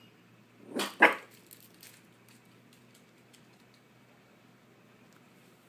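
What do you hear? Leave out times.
Small dogs sneezing: several short, sudden bursts with quiet between.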